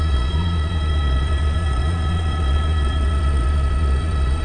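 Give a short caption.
Turbine helicopter heard from inside the cabin in steady flight: a loud, deep, constant rumble from the rotor and engine with several steady high-pitched whine tones above it.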